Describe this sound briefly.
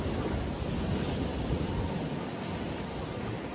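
Rough surf breaking and washing along the shore and against a low stone breakwater: a steady rushing that swells and eases with the waves, with a low wind rumble on the microphone.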